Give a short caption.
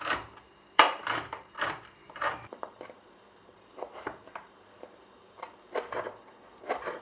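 Chef's knife chopping hazelnuts on a wooden cutting board.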